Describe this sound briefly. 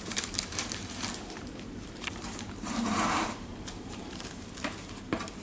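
Brown kraft packing paper crinkling and rustling in irregular bursts as kittens paw and tumble on it.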